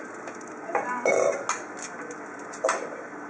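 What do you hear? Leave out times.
Kitchen clatter of a knife, board and bowl on a hard worktop: about four sharp knocks and clinks.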